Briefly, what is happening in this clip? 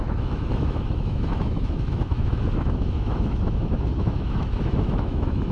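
Wind rushing over the microphone of a camera carried on a road bike riding at speed. A few vehicles swell past now and then.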